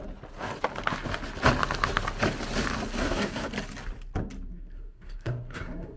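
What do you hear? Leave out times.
Cellophane-wrapped hard candies rustling and clicking against each other and a plastic tray as a hand stirs and scoops through them, with scattered sharp knocks.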